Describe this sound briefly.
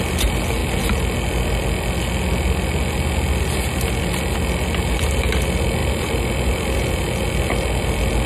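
Steady low hum with a few faint clicks and rustles from a phone box and its paper inserts being handled.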